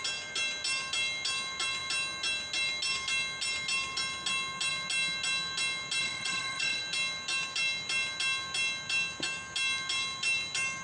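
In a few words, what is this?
crossing bell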